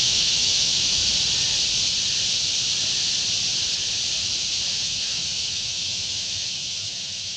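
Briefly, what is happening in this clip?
A large roosting flock of starlings chattering in trees, countless calls blending into a dense, steady hiss.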